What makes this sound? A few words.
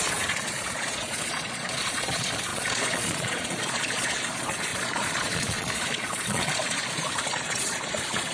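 water lapping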